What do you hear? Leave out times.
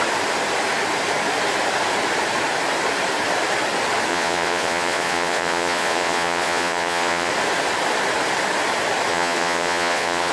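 Waterfall pouring down a rock face and splashing onto stones, a steady rush of falling water.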